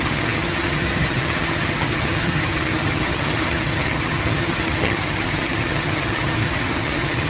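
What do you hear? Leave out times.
A motor running steadily in the background, a constant even hum with a few faint low thumps.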